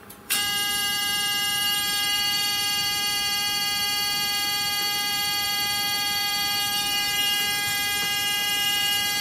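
A steady, buzzy high-pitched whine comes on suddenly about half a second in and holds: a vintage Smiths sensitive altimeter's sensor windings singing under AC drive from a function generator, a sign that the drive amplitude is set high.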